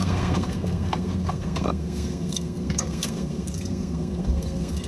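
Crispy Jollibee fried chicken skin being bitten and chewed close to the microphone, a scatter of short, sharp crunches, over a steady low hum.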